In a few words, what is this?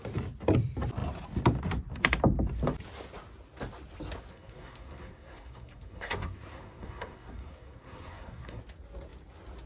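wood fire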